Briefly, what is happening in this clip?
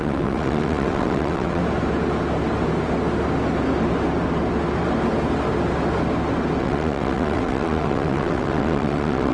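Steady rumble of a large car ferry's engines and shipboard machinery, heard from the open upper deck, with a faint low hum beneath it.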